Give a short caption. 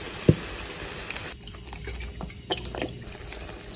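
Sauce frying in a hot skillet.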